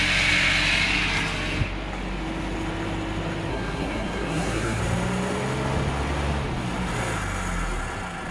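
Land Rover Series 109 engine running under load with a sharp knock about one and a half seconds in; its pitch rises and falls, then the engine sound thins and sags near the end. The uploader takes this engine failure for water in the petrol.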